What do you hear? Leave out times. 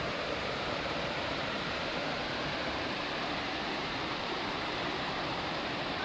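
Steady loud rush of Peterhof's Pyramid Fountain: water from the tall tiered jet falling into its basin and pouring down the marble cascade steps in front of it.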